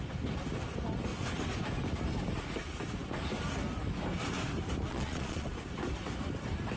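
Passenger train running along the track: a steady rush of wheel and running noise with a dense, irregular clatter of wheels on the rails.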